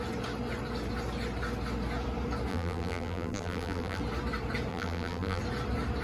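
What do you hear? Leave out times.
Fork whisking raw eggs in a paper bowl: faint, irregular light ticks and scrapes over a steady low hum.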